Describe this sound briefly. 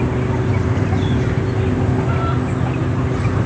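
Steady low motor hum, with a few faint bird chirps scattered over it.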